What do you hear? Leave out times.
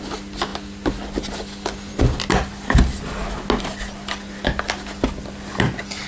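Plastic catches on a Dyson DC08 motor housing being prised up with a screwdriver.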